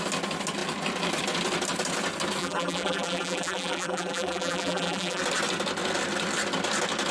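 Bench drill press running steadily with a fast, even clicking rattle, its bit drilling through the carbon-fibre wing of a model glider.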